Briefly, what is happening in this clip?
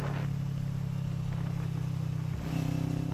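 CFMoto NK400 motorcycle's parallel-twin engine running under way, its note rising several times as it accelerates, with short dips between the climbs, over a low steady rumble.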